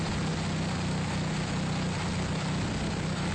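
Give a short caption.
A 1989 Nissan Sentra's 1.3-litre four-cylinder engine idling steadily, heard close up in the open engine bay.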